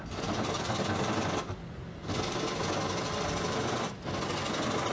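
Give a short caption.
Hand saw cutting through a large plastic pipe.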